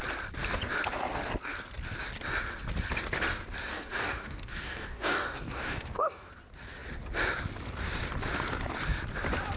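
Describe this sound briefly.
Mondraker Dune R mountain bike clattering and rattling continuously as it rides fast down a rocky trail, with dense knocks from the wheels and frame over stones and a steady rumble of air over the microphone.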